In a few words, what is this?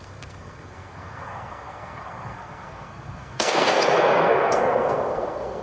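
rifle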